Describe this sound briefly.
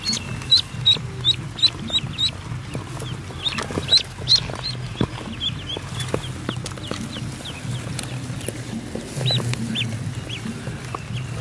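Newly hatched ducklings peeping.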